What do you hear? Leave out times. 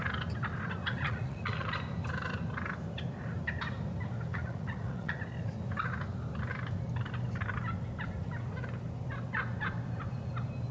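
Eastern wild turkeys calling and gobbling again and again in short bursts, over a steady low hum.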